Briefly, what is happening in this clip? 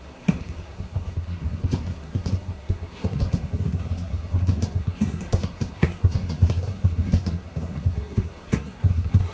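Typing on a computer keyboard: runs of quick keystroke clicks with short pauses between them.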